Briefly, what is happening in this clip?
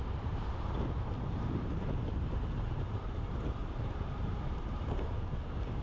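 Wind buffeting the microphone of a rider on a moving bicycle: a steady low rumble with road noise beneath it.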